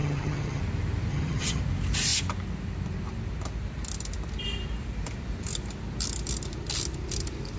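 Hand bit-driver tool working the screws of a motorcycle's plastic fairing panel: scattered sharp clicks and short rasps, the loudest about one and a half seconds in, over a steady low rumble.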